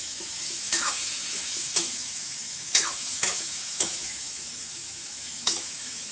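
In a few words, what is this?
frying food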